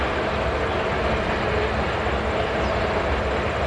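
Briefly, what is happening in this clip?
SOO Line diesel locomotives hauling a freight train, their engines droning steadily over the continuous rumble of the train.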